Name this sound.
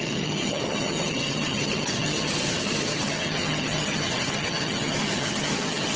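factory machinery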